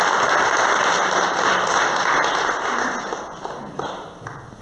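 Audience applauding, a dense patter of claps that dies away about three seconds in.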